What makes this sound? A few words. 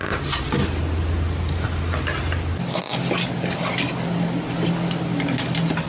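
book pages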